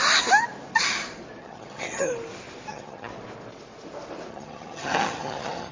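Gondola lift machinery running, with a cabin rattling out of the station on its cable; the clatter gets louder about five seconds in. A few short voice sounds come in the first couple of seconds.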